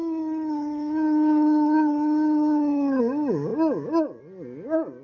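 A large mastiff-type dog howling: one long, steady note that then wavers up and down in several quick waves before breaking off near the end.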